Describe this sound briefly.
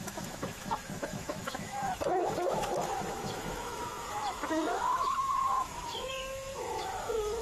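Caged poksay mandarin (a laughingthrush) giving low clucking, chattering calls.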